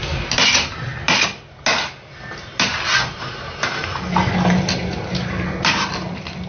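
Steel spoon scraping and clacking against a steel cooking pot as thick, sticky cooked wheat dough is stirred and lifted hard, in a series of irregular sharp knocks.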